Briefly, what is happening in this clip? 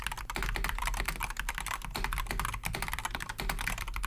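Typing on a Wooting Two Lekker Edition keyboard with its Hall effect Lekker switches.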